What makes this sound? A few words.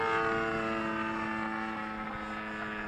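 model airplane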